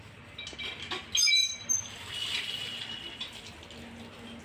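Iron hand pump being worked: a loud, high squeal about one and a half seconds in, then water pouring out for a second or so.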